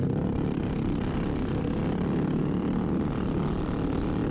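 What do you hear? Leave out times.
Go-kart's stock Predator single-cylinder four-stroke engine running hard at racing speed, heard loud and steady from on board, with other karts' engines running close ahead.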